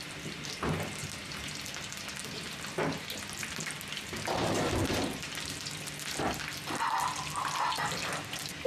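Butter sizzling in a frying pan on a wood-burning stove, a steady fine crackle with several louder pops and crackles scattered through it.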